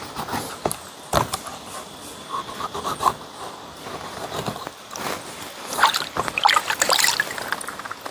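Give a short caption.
Knife and hands working on small raw fish: irregular sharp clicks and knocks with scraping swishes and some splashing of water.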